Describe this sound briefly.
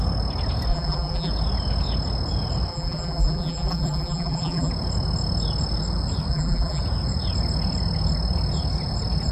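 Insects trilling: a steady high-pitched drone.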